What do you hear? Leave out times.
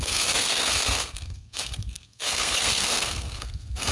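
Dry oak leaves crunching and rustling in irregular bursts with short pauses, as a nine-banded armadillo roots through the leaf litter with its snout.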